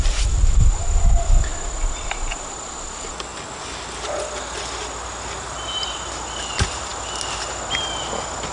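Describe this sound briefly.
Handling of a heavy 8x8 wooden post.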